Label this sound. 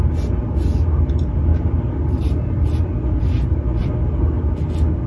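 safety razor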